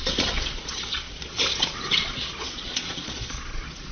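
Wet squelches and small crackles of thick gunge around sneakers submerged in it: an irregular scatter of short, sharp clicks.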